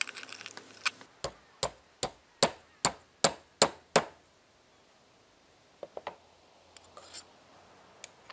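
Hammer taps on the ashtray's bent copper tab as it is straightened over a wooden block. About nine sharp strikes come one every half second or less, each louder than the last, then after a pause a quick burst of three lighter taps.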